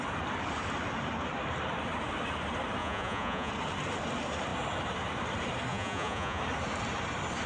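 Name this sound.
road traffic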